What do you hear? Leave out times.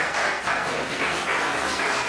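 Audience applauding.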